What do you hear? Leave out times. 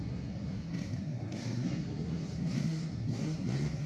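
Several 450-class sport quads racing, their single-cylinder four-stroke engines revving up and down as they run laps.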